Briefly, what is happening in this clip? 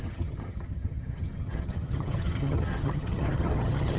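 Wind buffeting the microphone as a mountain bike descends a dirt jump line at speed, with the tyres crunching over packed dirt and loose gravel and the bike rattling over bumps.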